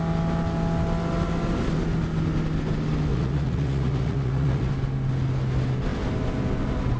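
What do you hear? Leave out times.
Yamaha XSR900's inline-three engine running while riding.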